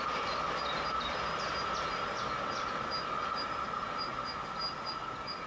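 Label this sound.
train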